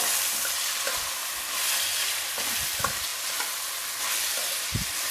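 Chopped vegetables sizzling in hot oil in a steel kadhai as a slotted spatula stirs them: a steady sizzling hiss, with a few brief scrapes and knocks of the spatula against the pan.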